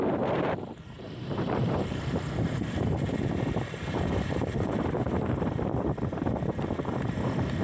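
Small motorcycle engine running while riding, mixed with wind buffeting the microphone; the sound drops off briefly about half a second in, then picks up again.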